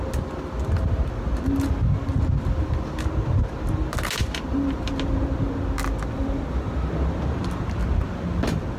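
Scattered small clicks and taps of decorative pebbles being placed into a succulent pot by hand, with one louder click about four seconds in.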